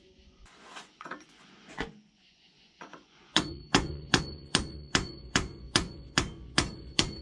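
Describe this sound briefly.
Hammer blows on steel: a quick run of strikes.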